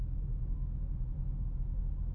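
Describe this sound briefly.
Mercedes C63 AMG's 6.2-litre V8 idling steadily with a low rumble, heard from inside the cabin while the car stands still.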